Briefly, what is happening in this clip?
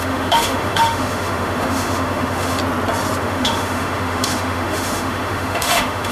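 Chopsticks scraping and clicking against a frying pan as stir-fried food is pushed out onto a plate: irregular sharp clicks over a steady low hum.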